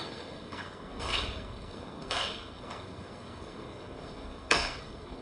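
A fork scraping and clicking against a bowl while stirring pasta: three short, faint scrapes, the sharpest near the end.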